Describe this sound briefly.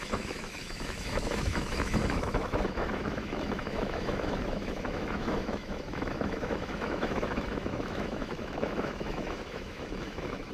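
A vehicle travelling over a rough track.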